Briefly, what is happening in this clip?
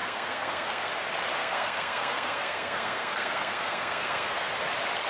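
Fountain water splashing and rushing steadily.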